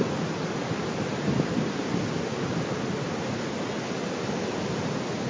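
Surf breaking and washing up over a sand-and-pebble beach: a steady rush of waves, with some wind.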